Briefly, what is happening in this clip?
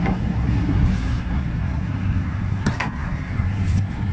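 Steady rumble of passing street traffic, with sharp knocks now and then from a cleaver chopping pig's head meat.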